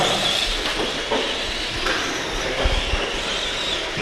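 Small electric RC monster trucks running on the track, a steady noise of motors, gears and tyres, with a few low thumps about three seconds in.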